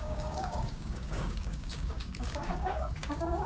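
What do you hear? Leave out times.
Hens clucking in many short, soft calls while they peck at a treat of green peas, with small sharp ticks among the calls.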